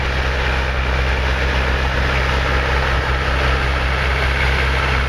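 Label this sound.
skid steer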